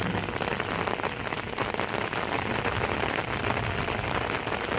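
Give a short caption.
Heavy rain falling steadily: an even, dense hiss of countless drops striking the ground and vegetation.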